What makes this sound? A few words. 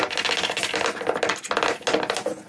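sharpening stone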